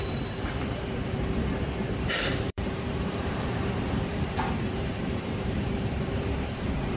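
Idling truck and vehicle engines running steadily with a low hum. About two seconds in, a short, loud air-brake hiss from a truck breaks through, followed by an instant where the sound cuts out, and a fainter, shorter hiss comes a couple of seconds later.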